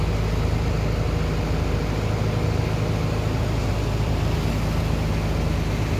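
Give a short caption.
An engine running steadily under the steady rush and splash of water and sand slurry gushing from a discharge pipe and hoses into a barge's steel hold.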